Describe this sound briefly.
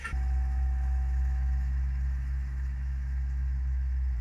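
Hamm double-drum asphalt roller running on fresh asphalt.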